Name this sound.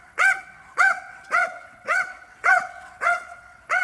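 dog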